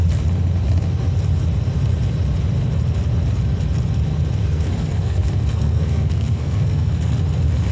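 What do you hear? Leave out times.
Airliner cabin noise with the plane rolling on the ground: a loud, steady low rumble from the jet engines and the moving aircraft, with a faint steady whine and a few small clicks and rattles.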